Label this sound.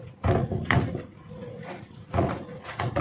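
spatula stirring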